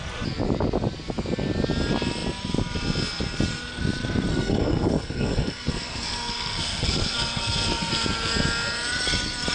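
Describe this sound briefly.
Radio-controlled model helicopter flying overhead: a steady whine from its motor and rotors that wavers slightly in pitch, with wind rumbling on the microphone.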